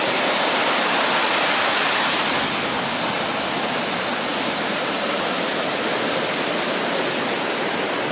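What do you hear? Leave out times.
Heavy surf breaking on the beach, a steady rush of waves and white water.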